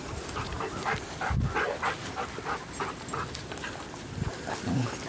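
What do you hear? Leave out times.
Dogs at play giving a run of short, high cries, with a few low thumps.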